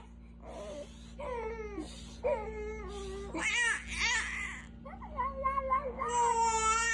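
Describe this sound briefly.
A baby vocalizing in several long, high-pitched cooing calls whose pitch wavers, with short pauses between them.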